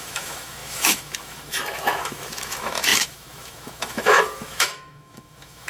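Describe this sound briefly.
Irregular rustling, scraping and knocking of clothing and handling close to the microphone as a rider gets onto a motorcycle.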